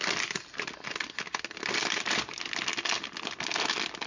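A squishy toy's crinkly plastic packaging bag being handled by hand, crackling and rustling irregularly.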